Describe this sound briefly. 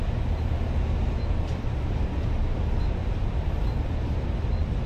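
Passenger coach driving at speed: a steady, deep engine and road rumble.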